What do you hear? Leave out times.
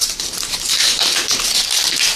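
Paper cards crinkling and being handled close to the microphone.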